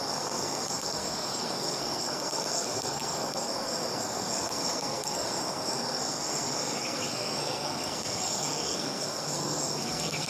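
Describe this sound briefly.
Outdoor insect chorus.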